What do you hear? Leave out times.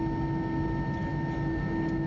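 Airbus A320 cabin noise while taxiing: a steady engine hum with a low rumble.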